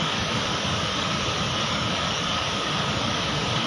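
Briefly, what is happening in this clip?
Water rushing in white rapids over boulders at a waterfall: a steady, even rush.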